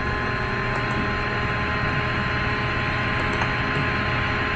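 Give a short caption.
Steady background hum and hiss with several fixed tones, and a few faint clicks now and then.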